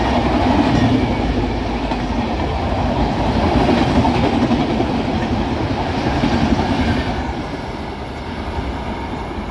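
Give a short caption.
Indian Railways express train passing at high speed.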